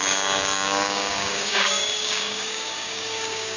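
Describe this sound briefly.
Radio-controlled model helicopter in flight: a steady rotor buzz and high motor whine that shift up and down in pitch as it manoeuvres and passes.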